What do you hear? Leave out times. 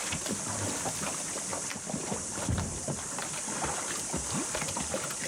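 Water lapping and splashing in small irregular slaps, over a steady high-pitched hiss.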